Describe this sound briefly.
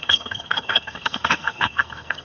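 A dog pawing and scratching at loose dirt.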